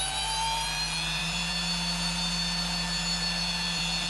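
Hitachi DK32CJ-36MC 10,000 rpm SCSI hard drive spinning up: the spindle motor's whine rises in pitch and levels off at full speed about one and a half seconds in, then holds steady. The drive's spindle bearings are well worn, though the drive is still healthy.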